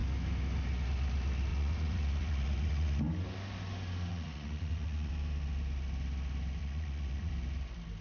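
Toyota 4A-GE 1.6-litre twin-cam 16-valve engine, fitted with an open cone air filter, idling steadily. About three seconds in there is a short rise in pitch, after which the idle continues a little quieter, then fades near the end. The engine is loud.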